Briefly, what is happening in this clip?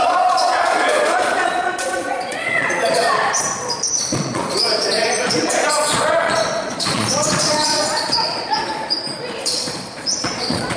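Live youth basketball game in a gym: the ball bouncing on the hardwood court amid indistinct shouting voices of players and spectators, echoing in the large hall.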